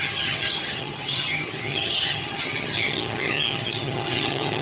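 Cage birds chirping, many short, high chirps overlapping irregularly, over a low steady hum.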